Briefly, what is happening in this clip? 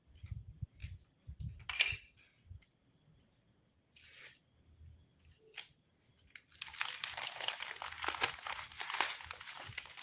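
Crinkly wrapping material being handled and folded: two long stretches of crinkling, tearing-like rustle.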